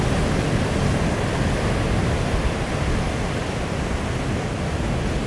At the seaside, Sound of the waves, Very hot weather
Zoom H2n MS+ XY